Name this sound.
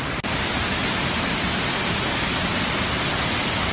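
waterfall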